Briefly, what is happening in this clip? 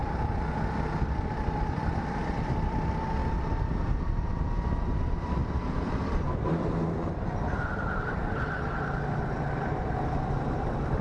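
Racing go-kart engine heard from on board under race load.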